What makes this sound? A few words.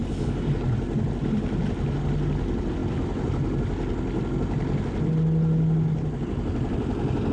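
sea lion, jet ski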